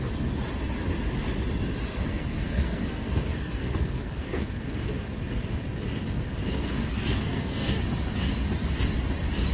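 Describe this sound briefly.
Freight cars of a slow-moving manifest train rolling past: a steady low rumble of steel wheels on rail.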